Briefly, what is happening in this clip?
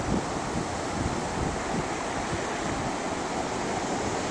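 Surf breaking on a sandy beach with wind rumbling on the microphone: a dense, steady rush.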